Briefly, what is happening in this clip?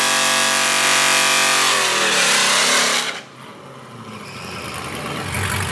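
Supercharged 6.2-litre Hellcat Hemi V8 in a 1968 Dodge Charger revving hard during a burnout, the rear tyres spinning.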